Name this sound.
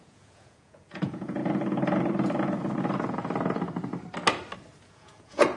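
drawer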